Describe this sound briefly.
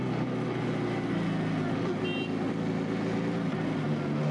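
Benelli 302R's 300 cc parallel-twin engine heard through its exhaust while riding, the revs rising and falling with the throttle. Several climbs end in a sudden drop at a gear change, and there are long spells of slowly falling revs as the bike rolls off the throttle.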